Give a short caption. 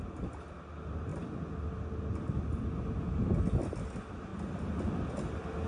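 Class 43 HST diesel power car running in and passing close by at low speed.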